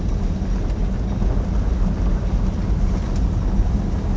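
Old classic sedan driving, heard from inside the cabin: a steady low rumble of engine and road noise.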